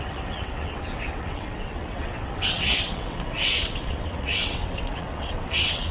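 A bird calling in a string of short raspy calls, about one a second, over a faint low outdoor rumble.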